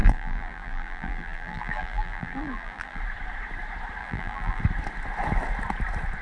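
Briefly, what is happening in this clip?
Creek water heard through an underwater camera's housing: a muffled, steady rush and gurgle, with scattered small clicks and knocks.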